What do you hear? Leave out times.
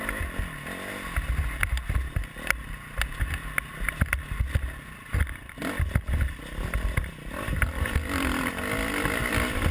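Dirt bike engine running at changing revs, rising and falling as the bike is ridden over rough ground, with heavy wind rumble on the microphone and frequent knocks and rattles from the bumps.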